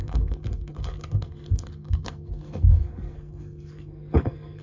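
A small plastic packet of slime add-ins crinkling and tearing as it is pulled open by hand, in quick crackles, with one dull thump near the middle and a sharp click near the end.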